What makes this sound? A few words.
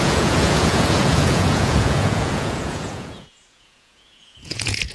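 rain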